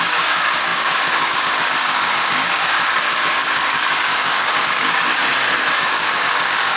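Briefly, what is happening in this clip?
Bare-chassis snowmobile engine running cold on its first start of the season.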